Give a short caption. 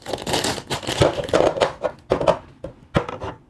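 Plastic wrapping crinkling and tearing as wax candies are unwrapped, with short light taps as the candies are set down one by one on a tray.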